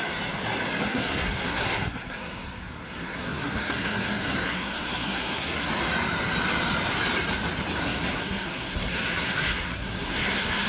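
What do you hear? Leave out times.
Freight train wagons rolling past at speed.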